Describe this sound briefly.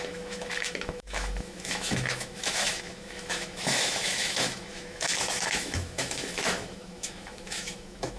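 Groceries being handled on a kitchen counter: scattered knocks and taps as packets are picked up and set down, with plastic bags crinkling.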